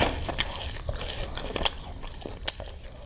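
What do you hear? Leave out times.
Close-up eating sounds: crisp fried papad crunching and crumbling, rice and mashed potato squished and mixed by hand on a steel plate, and chewing. Many small irregular crackles and clicks.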